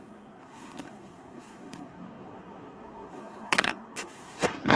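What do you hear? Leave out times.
Garden soil mix pouring into a plastic tub onto a bed of sand, a soft rushing hiss that builds steadily louder with a few light ticks of clumps landing.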